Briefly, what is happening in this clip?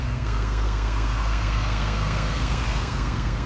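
Tractors driving past one after another, their engines running steadily.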